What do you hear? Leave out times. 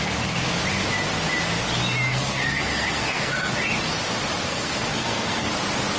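Steady outdoor background hiss.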